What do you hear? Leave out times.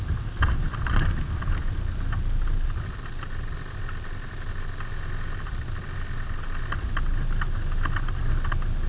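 Delivery truck driving, heard from inside the cab through a dash cam's microphone: a steady low engine and road rumble with scattered light rattles and clicks.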